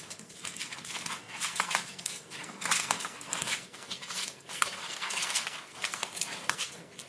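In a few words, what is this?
dog claws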